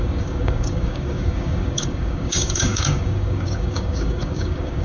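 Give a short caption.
Sharp clicks and taps of small hard parts being handled under the hood.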